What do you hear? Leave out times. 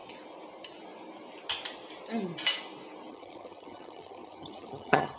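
Small spoon clinking and scraping on balut eggs and a plate as they are scooped and eaten.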